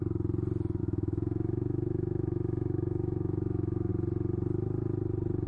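Motorcycle engine with an aftermarket exhaust running at a steady speed under way, its even, pulsing note holding without revving up or down.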